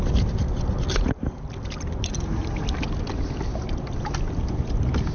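Wind buffeting the microphone as a steady low rumble, with scattered sharp clicks and crunches of footsteps on loose shoreline rocks and gravel.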